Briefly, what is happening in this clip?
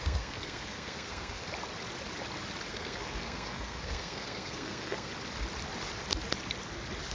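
Shallow creek running over gravel riffles, a steady rushing of water.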